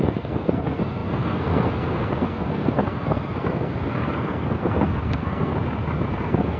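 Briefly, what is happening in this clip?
Wind rushing over the microphone of a moving motorcycle, with engine and road noise underneath.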